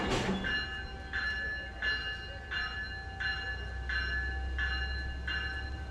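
A warning bell ringing steadily, about three strikes every two seconds, over the low rumble of Bombardier bilevel coaches rolling slowly past; a short loud hiss comes just after the start.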